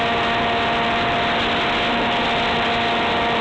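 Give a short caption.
An RC plane's electric motor and propeller whine at a steady pitch, recorded from a camera mounted on the plane. Loud wind rush over the microphone runs throughout.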